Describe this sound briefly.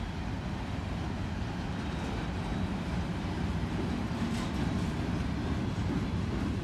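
Freight train of loaded tank cars and covered hoppers rolling past: a steady rumble of wheels on rail with repeated clicking over the rail joints.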